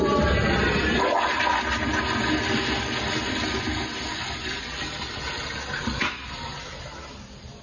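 Commercial Kohler toilet with a manual chrome flushometer valve flushing. Water rushes loudly into the bowl just after the handle is pressed and runs steadily for about six seconds. A sharp click near the end, as the valve shuts, is followed by the flow trailing off.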